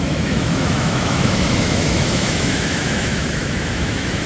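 Steady wind noise buffeting the microphone over the sea washing against the pier below.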